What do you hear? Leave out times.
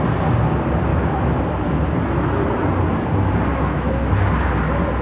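Steady road traffic noise from passing cars, with a low rumble.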